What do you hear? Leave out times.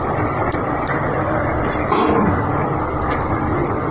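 Wooden spatula knocking and scraping against a metal kadai while stirring sugar syrup that is being boiled toward one-string consistency.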